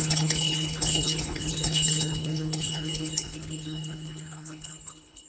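Small hand-held percussion closing a drum solo: light, high, rapid ticking and ringing over a held low tone, the whole sound fading away to silence near the end.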